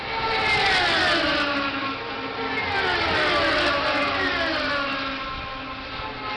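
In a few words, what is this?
race car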